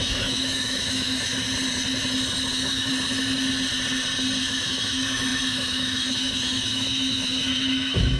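Abrasive blaster nozzle blasting grit against a sheet-metal dashboard panel to strip its paint: a loud, steady hiss of air and media with a steady hum underneath.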